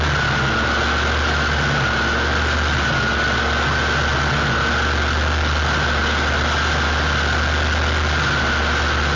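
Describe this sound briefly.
String trimmer (weed eater) engine running steadily, very loud, with a high steady whine as its line cuts grass.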